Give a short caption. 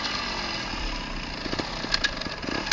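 Trial motorcycle engine running.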